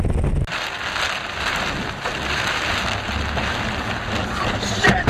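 Heavy rain on a moving car's windshield and roof, heard from inside the car as a steady hiss. Under half a second in, a louder low rumble cuts off abruptly, and a few sharp sounds come near the end.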